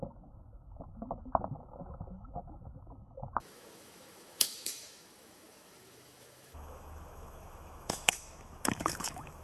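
Deadwood natural-fork slingshot shots: several sharp cracks at irregular intervals as the bands release and the shot strikes, with a quick cluster near the end.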